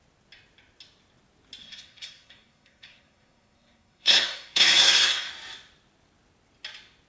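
Hand work on a Duromax 440 small engine: a run of light metallic clicks and ticks, then two loud rushing bursts of noise, the second lasting about a second, and one more click near the end.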